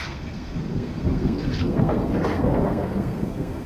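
Skis scraping across packed, groomed snow during a turn: a rough, rumbling noise that grows louder from about a second in and eases off near the end.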